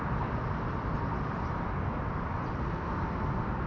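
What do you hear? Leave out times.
Wind buffeting the microphone: a steady, fluttering low rumble with no distinct events.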